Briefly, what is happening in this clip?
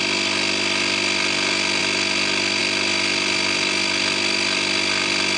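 Audew 12-volt portable tire inflator's electric compressor running steadily at an even pitch, pumping air into a car tire on its way to the 38 PSI set point.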